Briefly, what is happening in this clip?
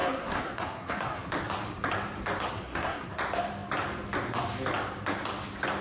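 Table tennis forehand rally: the plastic ball clicks in a quick, even rhythm as it is struck by the paddles and bounces on the table, with no break in the exchange.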